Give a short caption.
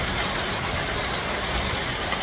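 Steady rain falling, an even hiss that holds level throughout.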